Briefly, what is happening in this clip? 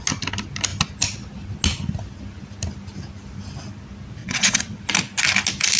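Plastic Lego bricks clicking and rattling as they are handled and pressed together: scattered sharp clicks.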